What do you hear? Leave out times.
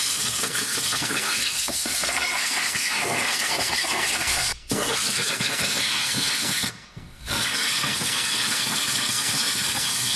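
Compressed-air blow gun blowing out the HVAC heater box of a mini excavator: a loud, steady hiss of air, broken by five short pauses as the trigger is let off.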